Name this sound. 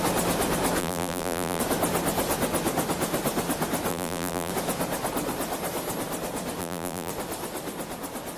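drone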